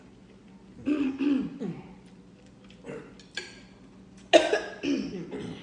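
A person coughing in several rough, throaty bouts, the loudest starting sharply about two-thirds of the way through.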